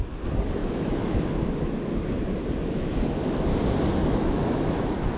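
Surf breaking and washing up the beach in a steady rush, with wind buffeting the microphone.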